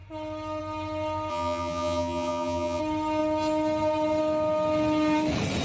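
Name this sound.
train horn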